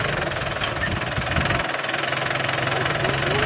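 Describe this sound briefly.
Compact tractor's diesel engine running under load as it pulls a disc plough through dry rice-field soil, with a few short knocks along the way.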